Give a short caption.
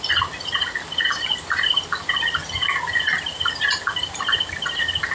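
Night insect chorus in vegetation: a steady, fast-pulsing high trill throughout, with many short, scattered high ticks and plinks over it.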